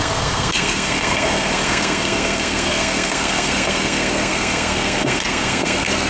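Metal spoon and fork clinking and scraping against a plate of rice: one sharp clink about half a second in and a few more clinks near the end, over a steady low hum.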